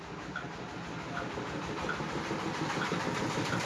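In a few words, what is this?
knocking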